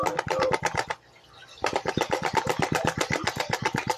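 Rapid tapping with the hand on the rim of a water-filled plastic gold pan, about nine taps a second in two runs with a short pause about a second in. The tapping settles the heavy material so the gold climbs to the top of the black sands concentrate.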